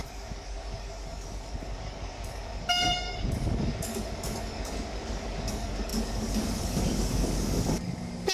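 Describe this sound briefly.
Train horns sounding as trains approach and pass.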